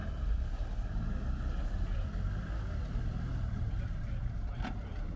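A fishing boat's diesel engine runs steadily, towing a tall ship. There is a single sharp knock about four and a half seconds in.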